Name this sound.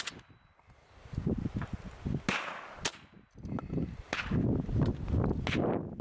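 shotgun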